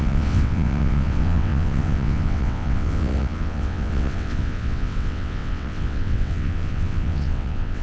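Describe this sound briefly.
Outdoor city street ambience: a steady low rumble of road traffic, with a few sharp clicks scattered through it.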